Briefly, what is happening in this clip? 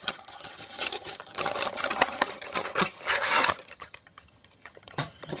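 Cardboard packaging of a die-cast car multi-pack being torn open and its clear plastic blister and wrapping crinkling in the hands.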